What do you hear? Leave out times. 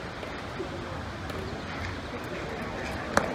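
Open-air ambience at a baseball field.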